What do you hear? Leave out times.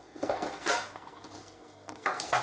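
Microwave oven running with a low hum while the butter-and-sugar fudge mixture boils inside, crackling and popping.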